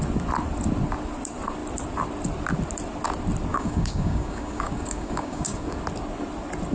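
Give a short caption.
Close-miked chewing and mouth sounds of someone eating biryani with curd.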